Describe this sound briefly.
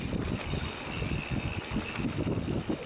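Mountain bike riding down a dirt singletrack: tyres running over the dirt and the bike rattling over the bumps, a continuous rough noise with frequent small knocks.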